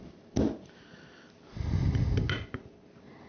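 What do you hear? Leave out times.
Torque wrench set to 45 inch-pounds being handled and fitted with a socket onto a Holley carburetor power valve.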